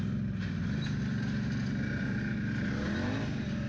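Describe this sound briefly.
ATV engine running under throttle on a trail ride, loud and continuous, its pitch stepping down and back up several times as the rider eases off and accelerates again.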